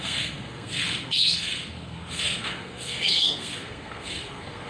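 Newborn American bully puppies crying in repeated high-pitched squeaks and whimpers, with two louder squeals about a second and a half and about three seconds in.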